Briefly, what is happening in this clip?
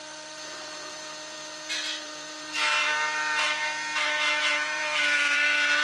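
Combination woodworking machine (jointer-planer with table saw) running with a steady motor hum, just after being switched on. Several times it gets louder and rougher as wood passes the cutters.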